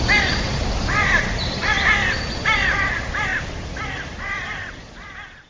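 A bird calling repeatedly, faint, in a string of about nine short calls that fade out and stop just before the end.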